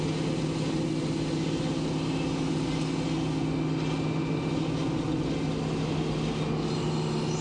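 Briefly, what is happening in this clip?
Hydraulic circular sawmill running with a steady drone, its large blade sawing boards off a white pine cant.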